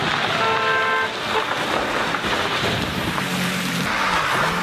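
Ferrari Enzo's V12 engine being driven hard on a wet, muddy dirt track, over a constant hiss of tyre spray and gravel. There is a short steady high note about a second in, and near the end the engine note dips and climbs again.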